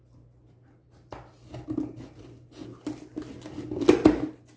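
Scattered knocks, rustles and scrapes of a cardboard shipping box being handled and opened, after about a second and a half of near silence; the loudest knocks come about three and a half seconds in.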